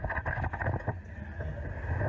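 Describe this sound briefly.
Dirt late model race car's V8 engine running hard, heard from under the chassis, with frequent sharp knocks and rattles from the chassis and rear end on the dirt track.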